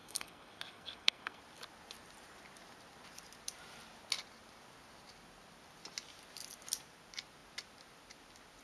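Scattered small plastic clicks and taps from handling the parts of a Sindoh 3DWOX DP200 printhead as wire connectors are pressed into its plastic case. The two sharpest come about one and four seconds in, with a quick run of clicks near the end.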